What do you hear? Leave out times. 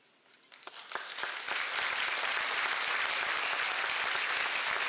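Audience applause.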